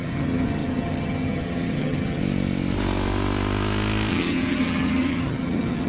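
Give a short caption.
2013 Suzuki RM-Z450 supermoto's 450 cc single-cylinder four-stroke engine ridden hard, heard from a microphone on the rider's helmet. The engine note climbs through the revs and drops back again and again, at each gear change or throttle roll-off.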